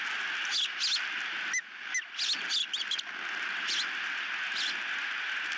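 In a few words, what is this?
osprey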